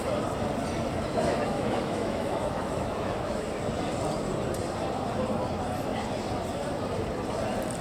Götgatan, Evening
Götgatan in the middle of the street for World Listening Day 2011.